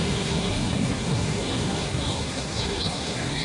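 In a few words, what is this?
bird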